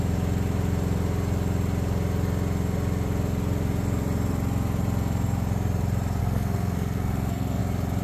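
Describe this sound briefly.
Briggs & Stratton 13.5 XR small petrol engine of a mini excavator running steadily.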